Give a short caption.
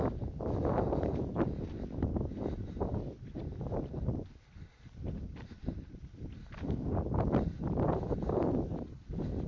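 Wind buffeting the microphone in loud, rough gusts.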